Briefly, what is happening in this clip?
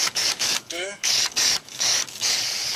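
Foam gun spraying car-wash soap foam onto a truck: a hissing spray that cuts in and out in short stretches.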